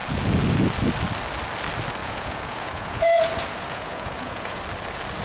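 Southern Class 377 electric multiple unit drawing into the platform over a steady rushing hiss. About three seconds in it gives a single short, loud horn toot.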